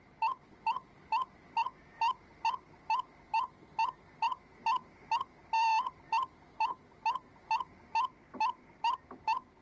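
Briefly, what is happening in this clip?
White-breasted waterhen calling.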